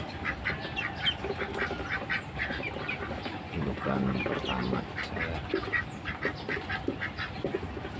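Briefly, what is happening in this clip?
Ducklings peeping in quick, repeated short chirps throughout, with louder, longer fowl calls breaking in several times.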